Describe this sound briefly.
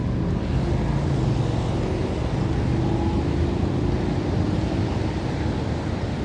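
Steady rushing noise of a city street in the rain, with rainfall and traffic on wet roads blending into one even hiss.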